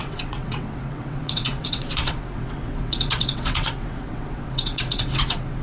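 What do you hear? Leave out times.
Computer keyboard and mouse clicking: scattered single key presses and button clicks at an uneven pace.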